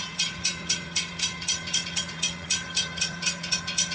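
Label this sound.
crossing bell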